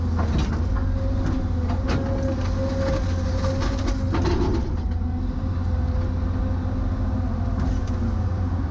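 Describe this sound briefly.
Kobelco SK250 LC excavator's diesel engine and hydraulics running steadily under load while digging, heard from inside the cab, with a steady whine over the engine and a few sharp knocks from the bucket and boom.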